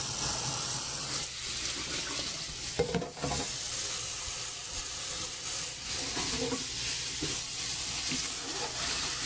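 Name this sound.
water tap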